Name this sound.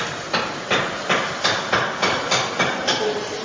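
metal knocking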